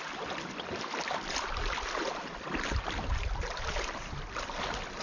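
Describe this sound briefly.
Small waves lapping at the sandy edge of a loch, a continuous patter of little splashes.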